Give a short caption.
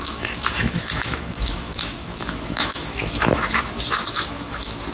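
Tabby cat eating sliced turkey off a ceramic plate, close to the microphone: a busy, irregular run of small chewing and mouth clicks, with a few sharper clicks standing out.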